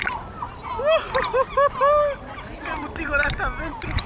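Several gulls calling: a run of five short, arching calls about a second in, the last one drawn out, with other gulls calling around them.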